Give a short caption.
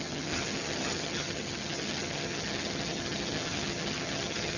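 Steady machinery noise of a running wire galvanizing production line: an even hiss over a constant hum.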